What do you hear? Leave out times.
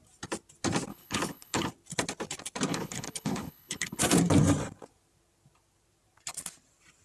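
Plastic sink-drain fittings being handled and screwed together by hand: a run of quick small clicks, knocks and scrapes of plastic threads and a glove rubbing.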